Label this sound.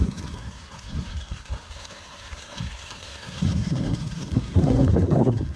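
wind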